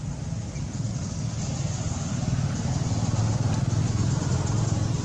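Low, steady engine hum of a vehicle in the background, growing louder about three seconds in and easing slightly near the end.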